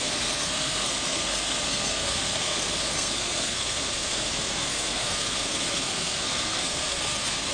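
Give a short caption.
Sunflower seed hulling machine running.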